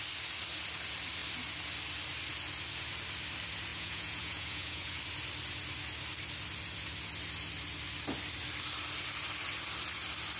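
Raw bacon strips sizzling in hot oil in a nonstick frying pan: a steady high frying hiss over a low constant hum, with a single light click about eight seconds in.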